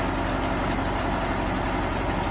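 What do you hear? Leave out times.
Massey Ferguson tractor engine running steadily as the tractor pulls a forage harvester and wagon, with a few sharp clanks from the hitched machinery.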